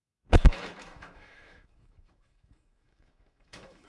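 Pride Go-Go folding mobility scooter being tipped up on end on a steel lift platform: two sharp knocks in quick succession, then a short rattle of its frame and parts, and one more knock near the end.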